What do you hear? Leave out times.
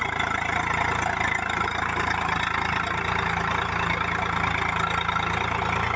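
Eicher farm tractor's diesel engine running steadily under load while pulling a spring-tine cultivator through the soil.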